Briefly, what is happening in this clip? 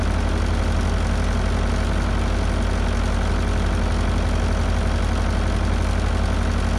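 Fordson Major tractor's four-cylinder diesel engine idling steadily while it warms up toward 180 °F, the temperature at which its tappets are to be set hot.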